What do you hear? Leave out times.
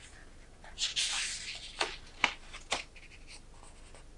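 Paper rustling as the pages of a paperback book are handled and turned.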